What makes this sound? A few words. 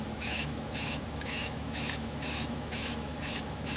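spray paint can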